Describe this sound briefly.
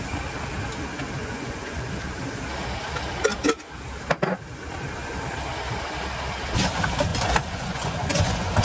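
Pastries frying in hot oil in a metal pot: a steady sizzle with a low hum under it, and frequent sharp clinks and scrapes of a metal slotted spoon against the pot.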